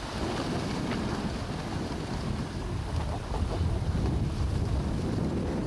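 Wind buffeting the microphone of a camera carried by a moving skier, a steady low rushing with fluttering, over the hiss of skis sliding on groomed snow.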